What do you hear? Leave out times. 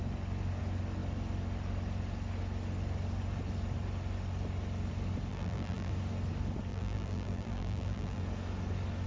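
Outrigger boat's engine running steadily under way, a constant low drone.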